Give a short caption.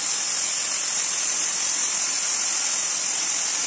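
Band saw running and cutting through a log, a steady loud noise with a strong high hiss.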